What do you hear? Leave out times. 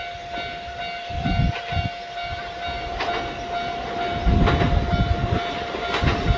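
Kintetsu electric train passing close by, its wheels clattering clickety-clack over the rail joints.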